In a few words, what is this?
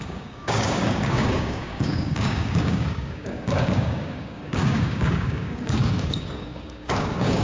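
basketball bounce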